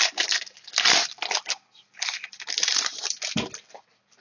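A trading-card pack wrapper being torn open and crumpled: a run of crinkly rustles with a couple of heavier crunches, stopping about four seconds in.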